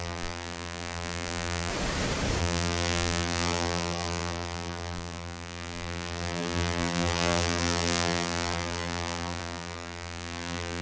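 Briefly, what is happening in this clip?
Ocean surf.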